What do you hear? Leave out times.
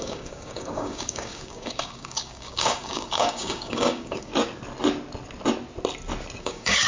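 Close-up eating sounds: crunchy bites of a crisp cracker and chewing of instant noodles.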